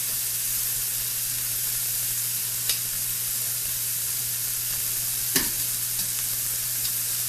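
Shrimp sizzling steadily as they fry in a stainless steel skillet, with metal tongs clicking against the pan twice as the shrimp are turned.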